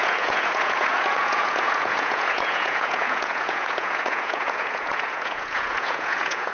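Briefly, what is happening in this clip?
Audience applauding steadily.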